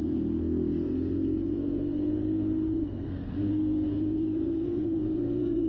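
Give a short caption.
2019 Apollo 250RX dirt bike's engine running under throttle on a ride, its pitch rising and falling with the throttle.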